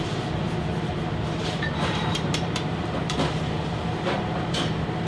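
Steady low hum of commercial kitchen ventilation, with scattered light clicks and taps of utensils.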